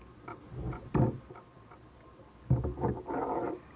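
Water slapping against a plastic kayak hull, with a sharp knock about a second in and a louder splashy stretch near the end.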